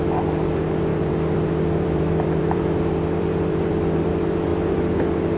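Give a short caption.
A steady low electrical hum over faint room hiss.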